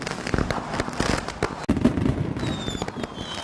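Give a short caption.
Fireworks crackling and popping.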